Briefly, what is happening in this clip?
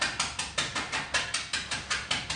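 Paintbrush tapping and dabbing paint on a hand-held artist's palette.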